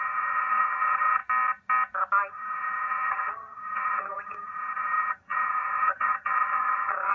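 Shortwave signal of the German-language numbers station G06, heard through a WebSDR receiver: a steady buzzing tone that breaks off briefly every one to two seconds, over faint background hum.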